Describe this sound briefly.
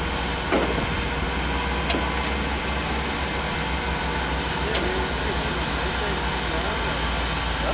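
Lifted off-road truck's engine running as it drives through snow, a steady low rumble.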